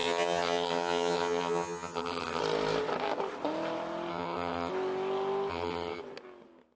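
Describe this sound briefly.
Chevrolet Corvette V8 held at high revs during a burnout, with tyres squealing.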